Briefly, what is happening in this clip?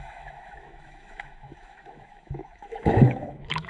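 Waterpark ambience: a steady wash of running and splashing water.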